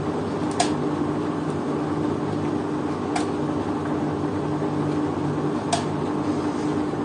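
LG washing machine running near the end of its cotton cycle: a steady hum with a sharp click three times, about every two and a half seconds.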